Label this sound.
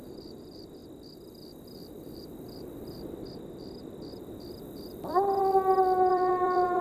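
wolf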